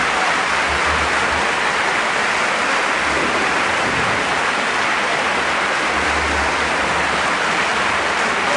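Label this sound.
audience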